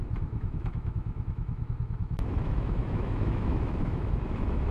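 Honda CB500X parallel-twin motorcycle riding along, a steady low engine and wind rumble. The sound changes about two seconds in, with a brief click.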